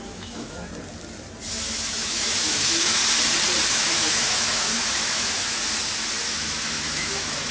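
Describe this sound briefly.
Bean sprouts sizzling on a hot steel teppanyaki griddle.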